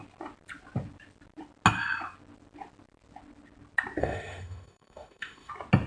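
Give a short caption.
Spoon and chopsticks clinking and scraping against porcelain bowls while eating, in a string of sharp clinks at uneven intervals.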